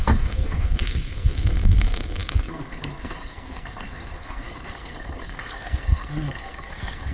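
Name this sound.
rooster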